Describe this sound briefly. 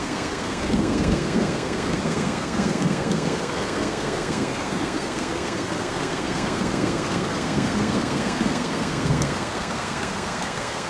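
Steady heavy rain hissing down.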